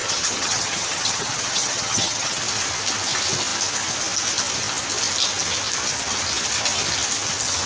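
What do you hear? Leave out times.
Steady rain falling: an even hiss of water with many small drop ticks.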